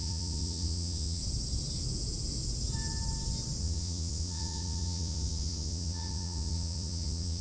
Chomeijicho, Omihachiman, Shiga Prefecture, Japan - Along Biwako near Chomeiji
Boats, personal watercraft, cicadas, and sounds from a nearby small temple a few hundred meters west of Chomeiji Port. Recorded on August 13, 2014 with a Sony M10 recorder, builtin mics facing Lake Biwa.